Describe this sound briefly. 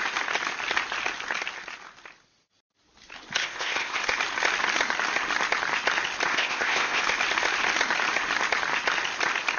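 Crowd applauding in two stretches.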